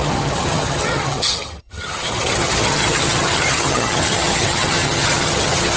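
Small garden pond fountain splashing: a steady, even hiss of falling water with a fine patter, which starts after a brief break in the sound about two seconds in.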